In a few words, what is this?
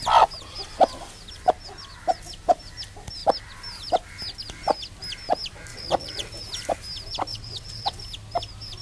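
chicken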